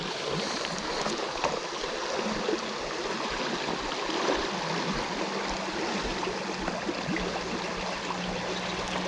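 River current rippling over the edge of a gravel bar: a steady, even rush of water, with a few faint clicks.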